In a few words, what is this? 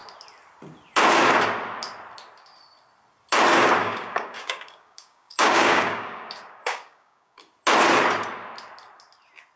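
pistol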